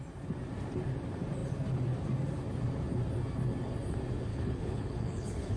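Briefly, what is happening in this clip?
Airport moving walkway (travelator) running underfoot.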